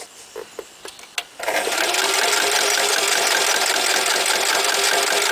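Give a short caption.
Toyota 9060 electric sewing machine stitching through thick material.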